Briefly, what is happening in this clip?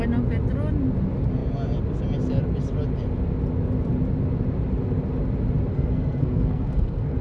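Steady road and engine noise heard from inside a car's cabin while it drives at highway speed: a constant low drone with a faint hum, and a few light clicks.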